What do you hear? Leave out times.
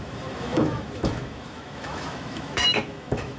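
Heavy Chinese cleaver chopping crispy-skinned roast pork belly on a thick wooden chopping block: about ten sharp, irregular chops, a few with a brief metallic ring from the blade.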